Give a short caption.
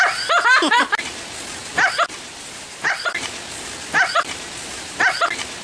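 Small dog barking excitedly in play with short, high yaps.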